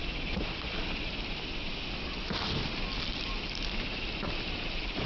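Sneakered footsteps landing on wooden log stumps: a few separate thuds, the loudest just before two and a half seconds in, over a steady outdoor hiss.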